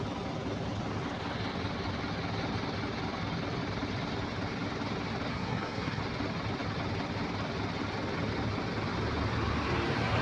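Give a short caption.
Diesel truck engines idling steadily in a queue of waiting trucks.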